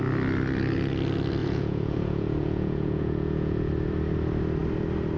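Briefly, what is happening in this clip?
Yamaha XSR155's single-cylinder engine running through a replica Akrapovic aftermarket exhaust while riding in traffic. The engine note steps up and down several times as the throttle and gears change, with wind noise on the camera microphone.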